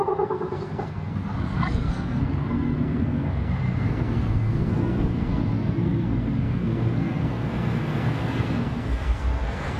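A slow procession of pickup trucks and a Jeep driving past, their engines running steadily at low speed, with voices calling out over them.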